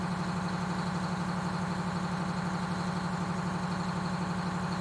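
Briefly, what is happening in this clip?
The 1948 GMC Silversides bus's Detroit Diesel 6-71 two-stroke diesel engine idling at an even, unchanging speed.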